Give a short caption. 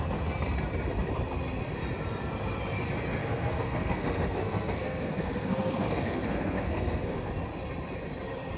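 Freight cars rolling past close by: a steady rumble of steel wheels on rail.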